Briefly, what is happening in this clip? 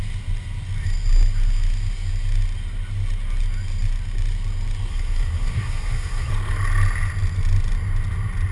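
Wind buffeting and road rumble on a camera mounted outside on the front of a moving bus: a steady low rumble that wavers constantly.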